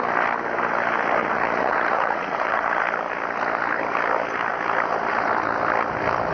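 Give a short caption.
Mi-8MTV-1 helicopter flying overhead: the steady noise of its main rotor and twin turboshaft engines.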